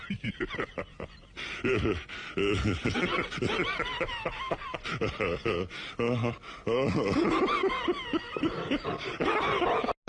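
A person laughing in quick repeated bursts, mixed with talking and snickering; it breaks off briefly near the end.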